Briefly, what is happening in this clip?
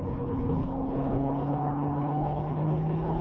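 BMW E46 M3's 3.2-litre straight-six, heard from inside the cabin, pulling hard on track.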